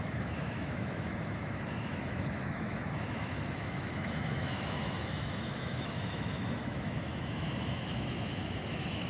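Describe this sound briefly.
Fast, churning river water rushing steadily: a constant low rumble with no breaks.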